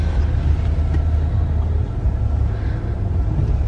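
Chevrolet Suburban's engine running at low revs, a steady low rumble heard inside the cabin as the SUV backs out in reverse.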